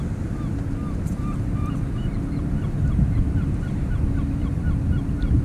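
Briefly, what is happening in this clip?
Yamaha outboard motor on a small fishing boat running steadily at low speed, a low rumble with a steady hum, with a few light knocks scattered through.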